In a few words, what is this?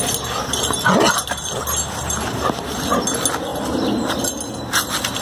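dog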